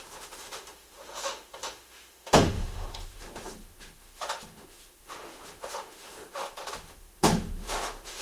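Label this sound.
thuds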